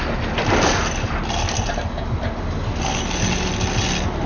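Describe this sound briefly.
Manual chain hoist being worked, its chain rattling and pawl ratcheting in repeated bursts, over a steady low hum.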